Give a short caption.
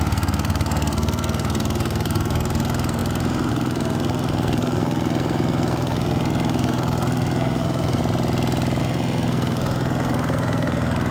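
Vikyno RV125-2 single-cylinder diesel engine on a two-wheel hand tractor, running steadily under load as its cage wheels churn through paddy-field mud.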